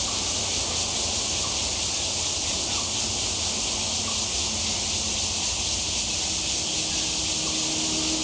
Fuyang Eco Park, 大安區台北市 - in the park
Many elderly people doing exercise in the park, Bird calls, Cicadas cry, Traffic Sound
Zoom H2n MS+XY